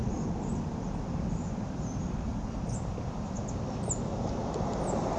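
Steady low rumbling outdoor noise, with a few short, high, falling bird chirps about two and a half to four and a half seconds in.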